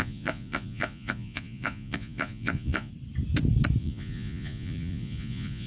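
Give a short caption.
Heavy cleaver chopping pig intestine and chilies on a wooden chopping block.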